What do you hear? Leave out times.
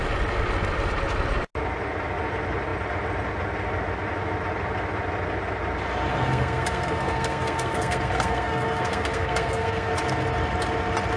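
Metal lathe running and turning a round steel part with a carbide insert tool: a steady motor and gear whine under the hiss of the cut.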